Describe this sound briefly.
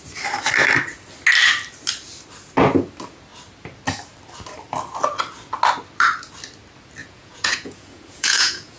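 A plastic bottle of Stihl mower oil is handled and opened, making a scattered series of faint clicks, scrapes and plastic crinkles.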